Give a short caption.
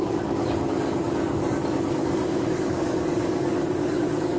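Simulated diesel truck engine sound, steady and even, for an RC dump truck driving off-road.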